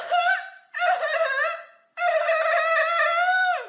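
A person's voice holding three long, high-pitched wailing notes in a row, the last and longest dropping in pitch as it cuts off.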